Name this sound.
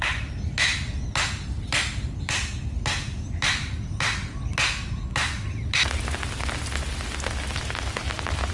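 rain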